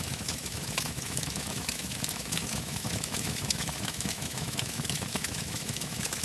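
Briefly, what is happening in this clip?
Steady, even ambient noise with many small crackles running through it. It is the kind of masking background track that subliminal affirmations are hidden under.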